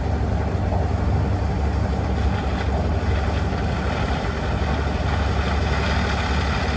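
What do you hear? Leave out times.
Combine harvester and tractor with grain cart running in a corn field, heard as a steady deep engine rumble.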